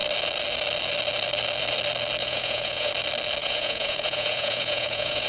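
Eberline RM-14 radiation ratemeter's audio speaker clicking so fast that the clicks run together into a steady rush, as its HP-260 probe reads about 15,000 counts per minute from a radium-painted toggle switch.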